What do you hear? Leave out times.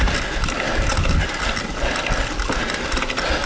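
Mountain bike being ridden over rough ground: tyre noise, with the chain and frame clicking and rattling and irregular low knocks as it goes over bumps.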